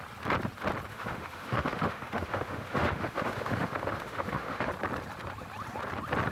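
Wind buffeting the microphone from a moving vehicle's window, in irregular gusts, with vehicle and road noise beneath.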